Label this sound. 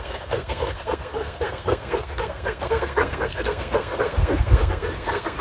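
dog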